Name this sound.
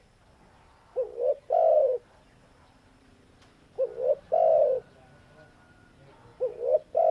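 spotted dove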